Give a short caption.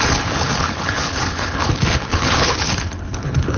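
Leather shoes stuffed with paper being handled and swapped on a display stand.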